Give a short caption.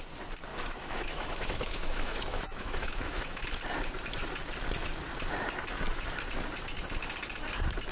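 Bicycle and its handlebar-mounted camera rattling and clattering as the bike rolls over a rough, rutted dirt path.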